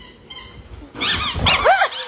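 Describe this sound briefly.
A dove cooing: first a run of short wavering coos.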